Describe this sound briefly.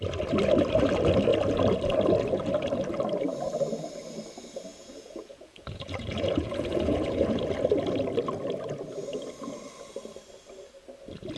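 Scuba diver breathing through a regulator underwater, heard from a head or hand-held camera.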